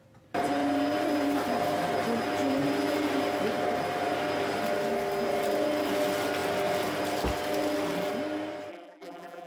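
Vacuum cleaner running with its hose nozzle worked over fabric floor cushions: a steady rush of air with a hum of a few steady tones. It starts suddenly about half a second in and cuts off near the end.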